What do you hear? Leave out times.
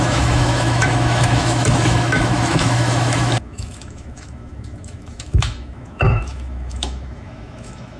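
Food sizzling in a pan while being stirred, with occasional sharp clicks of a utensil against the pan, over a steady low hum.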